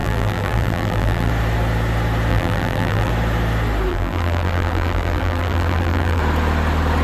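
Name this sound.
skid steer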